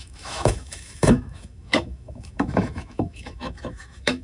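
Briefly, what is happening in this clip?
Hands laying and shifting cut pieces of sheet material and a thin wooden strip on a mower seat base: faint rubbing and scattered sharp knocks.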